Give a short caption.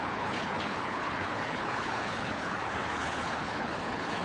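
Road traffic: cars driving slowly through a ferry terminal, a steady mix of engine and tyre noise.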